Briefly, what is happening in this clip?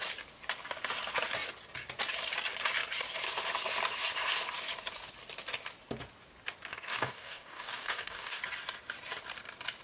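Paper banknotes and a paper cash envelope rustling and crinkling as bills are handled and slid into the envelope, with many light clicks and taps.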